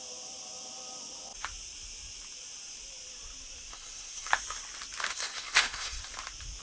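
Steady high-pitched drone of insects in hot countryside. A few short rustles and clicks come in the second half, as someone handles a rope and branch.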